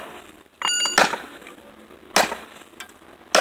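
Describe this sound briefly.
A heavy custom butcher/camp machete chopping into a wooden 2x6 board.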